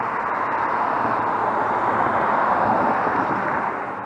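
An SUV driving past on the road: tyre and engine noise swelling to a peak about three seconds in, then fading.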